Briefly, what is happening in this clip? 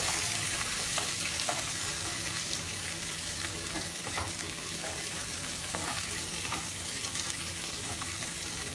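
Chopped onion sizzling in hot ghee in a pan, a steady frying hiss. A spatula scrapes and taps against the pan now and then as the onion is stirred.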